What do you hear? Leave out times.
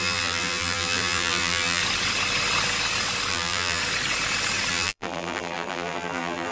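Steady helicopter engine and rotor noise as heard from on board, a continuous drone with a high steady whine.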